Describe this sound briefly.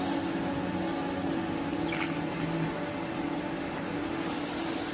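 Tsunami floodwater surging through a harbour: a loud, steady roar of churning water, under held low tones that step to a new pitch a few times.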